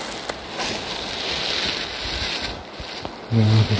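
Footsteps and rustling through low shrubby forest undergrowth as a person walks, with a few faint clicks; a man's voice begins near the end.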